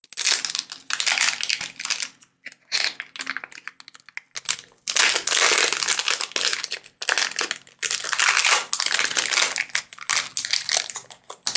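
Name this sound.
foil wrapper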